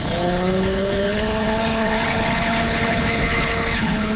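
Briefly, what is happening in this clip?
Onboard sound of a 65cc two-stroke flat-track motorcycle engine under hard throttle.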